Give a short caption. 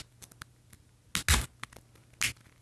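Small plastic foil toy packet being crinkled and torn open.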